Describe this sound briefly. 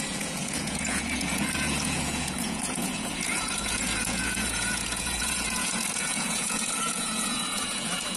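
Radio-controlled scale model BT tank driving: its drive motors whine steadily and its tracks clatter with many fine clicks.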